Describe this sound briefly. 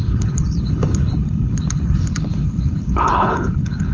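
Wind buffeting the microphone, with scattered clicks and knocks from the fishing rod and reel being worked against a hooked fish.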